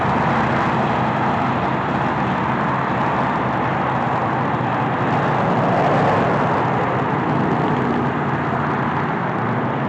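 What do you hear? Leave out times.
BNSF coal train's diesel locomotives and cars rolling across an elevated rail bridge: a loud, steady rumble with a low engine drone.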